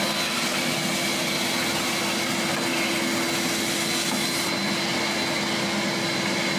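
Canister vacuum cleaner running steadily: an even rush of suction with a steady motor whine. The high part of the hiss drops a little about four and a half seconds in, and there are a couple of faint taps.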